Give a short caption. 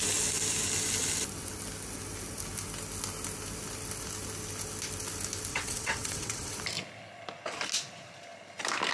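Bacon, mushrooms, spinach and corn sizzling in a hot non-stick frying pan, stirred and scraped with a fork.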